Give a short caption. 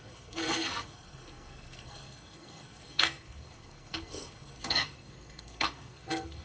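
Metal spoon stirring shrimp in a sauce in a cast-iron skillet, scraping and clicking against the pan in irregular strokes.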